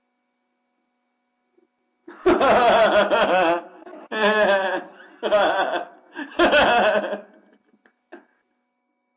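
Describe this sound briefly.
A man laughing loudly without words.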